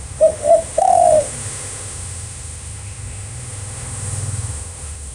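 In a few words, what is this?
dove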